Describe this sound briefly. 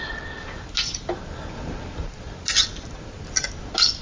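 Metal fork and spoon clinking against a ceramic bowl while tagliatelle in cream sauce is twirled and pressed into it: about five sharp clinks, spaced irregularly.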